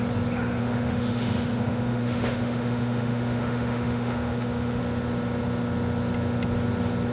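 1984 Kenmore microwave oven running with a steady electrical hum while it cooks a compact fluorescent bulb, with a couple of faint sharp clicks about one and two seconds in.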